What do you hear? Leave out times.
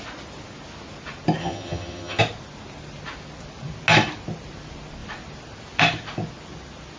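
Metal spoon clinking against a ceramic bowl while scooping thick lentil soup: a few faint taps.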